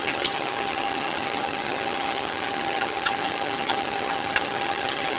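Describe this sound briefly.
Small, light clicks and taps of a laptop hard-drive flex cable and its connectors being handled and pressed into place, scattered and faint.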